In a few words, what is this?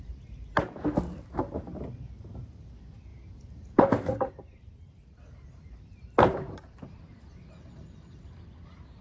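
construction work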